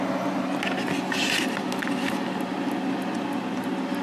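Steady low hum of running bench equipment, with a few light clicks and knocks in the first half as a power cord and circuit board are handled.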